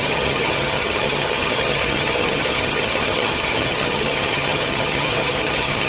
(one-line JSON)
{"title": "East Austin, Austin, TX, USA - Woodshop Laundry", "date": "2015-07-20 23:00:00", "description": "Recorded with a pair of DPA 4060s and a Marantz PMD661.", "latitude": "30.28", "longitude": "-97.72", "altitude": "188", "timezone": "America/Chicago"}